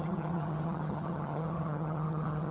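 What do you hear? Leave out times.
A steady low engine hum with a faint hiss beneath it.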